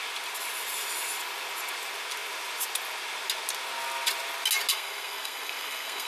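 A marker scraping lightly across a rusty steel sheet as a cut line is drawn. A little under four and a half seconds in come a few sharp clicks, as the marker is capped and laid on a steel disc.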